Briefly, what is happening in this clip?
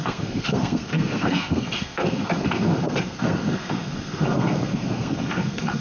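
Irregular knocks and clicks on a small fishing boat drifting at sea.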